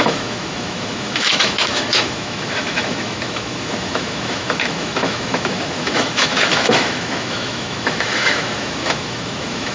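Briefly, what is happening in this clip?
Hands handling a paper gasket and a tube of gasket sealer on a sheet of cardboard.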